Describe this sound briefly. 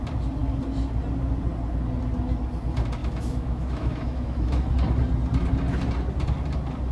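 City bus heard from inside while driving in traffic: a steady low engine rumble with a held hum.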